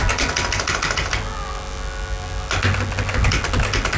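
Computer keyboard typing: two runs of quick keystrokes with a pause of about a second between them.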